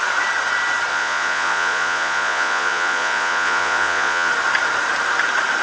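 Steady hiss with a constant high-pitched whine from a car dashcam's own recording, over faint car noise inside the cabin.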